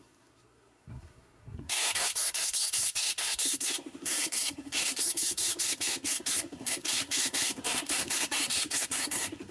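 Compressed air hissing loudly from an air spray gun blown over a small engine's camshaft gear to clear debris. It starts about two seconds in and flickers as the trigger is worked, then stops near the end. From about four seconds in, an air compressor runs underneath with a low, rapidly pulsing hum that carries on after the air stops.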